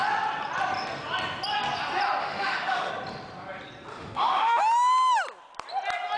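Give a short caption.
Basketball bouncing on a gym's hardwood court during play, with players' voices calling out in the large hall.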